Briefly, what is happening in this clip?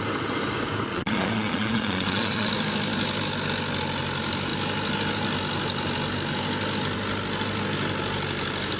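Diesel engines of crawler bulldozers running steadily, with a small Caterpillar dozer close by pushing soil.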